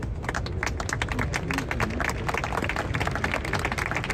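Crowd of spectators clapping: many sharp, overlapping claps, with voices underneath.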